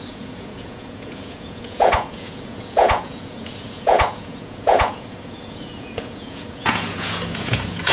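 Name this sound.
hand mixer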